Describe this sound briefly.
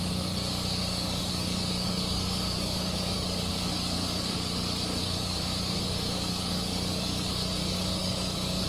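Wood-Mizer LT40 portable band sawmill running, its engine driving the band blade through a cherry cant.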